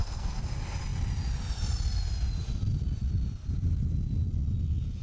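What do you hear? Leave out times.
An F/A-18F Super Hornet's twin General Electric F414 turbofan engines running on the ground, with a loud steady whine over a deep rumble.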